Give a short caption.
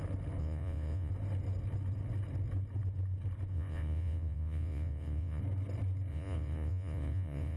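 Loud, steady low rumble from a bicycle riding on wet city streets, picked up through a seat-post-mounted GoPro Hero 2, with city traffic passing close by.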